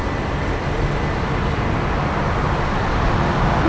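Boeing 787-9's Rolls-Royce Trent 1000 turbofans at takeoff thrust, a steady rushing jet noise that slowly grows louder as the airliner rotates and lifts off.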